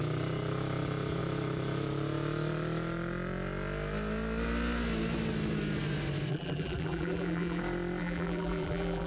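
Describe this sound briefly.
Yamaha sport motorcycle engine heard from the rider's seat, pulling away and accelerating at low town speeds. The revs climb and fall several times.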